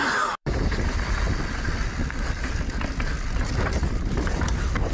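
Mountain bike descending a rocky downhill trail, heard from a helmet camera: steady wind rush on the microphone and tyre rumble, with small rattles and clicks from the bike over the rocks. It starts after a brief cut to silence about half a second in.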